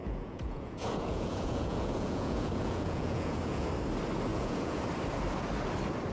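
Ocean surf: waves breaking and whitewater rushing in the shallows. The rush rises sharply about half a second in and then holds steady and loud.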